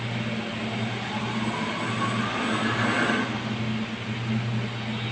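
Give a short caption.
Electric water-pump equipment running with a steady low hum and a motor-like whir.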